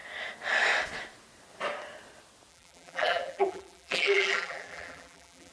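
A woman's induced sneezes: breathy build-up breaths, then a sharp sneeze a little over two and a half seconds in, followed by a longer second sneeze about a second later.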